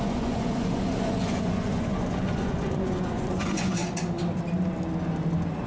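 ZiU-682 trolleybus heard from inside the cabin while under way: a steady low rumble with a few held humming tones from its drive. A quick run of clicks and rattles comes about three and a half seconds in.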